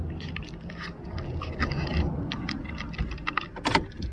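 Scattered light clicks and taps of hands and keys being handled, with one sharper click about four seconds in as the car key is turned in the ignition switch.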